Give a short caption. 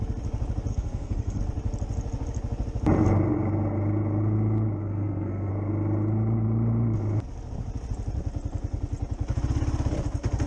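Kawasaki KLR 650 single-cylinder four-stroke motorcycle engine running under changing throttle on a rough dirt trail, heard from the bike through an action camera; the engine note shifts abruptly several times.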